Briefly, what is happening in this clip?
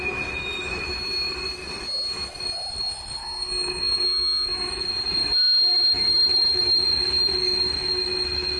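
Train rolling past with its wheels squealing against the rails: a steady low tone under shrill squeals.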